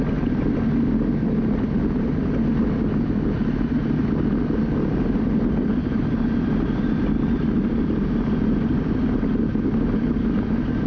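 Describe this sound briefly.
Yamaha Viking side-by-side's single-cylinder engine running steadily under way, a low drone with a thin steady whine above it.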